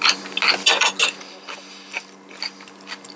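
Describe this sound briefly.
Close-up eating sounds.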